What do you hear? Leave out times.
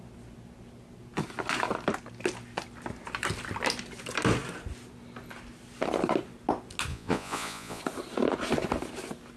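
Cardboard laptop-box packaging being handled: flaps and inserts pulled and folded with irregular rustling, scraping and knocks, with short pauses.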